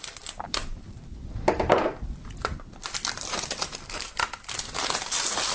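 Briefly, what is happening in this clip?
Plastic shrink-wrap film being torn and peeled off a CD jewel case, crinkling and crackling.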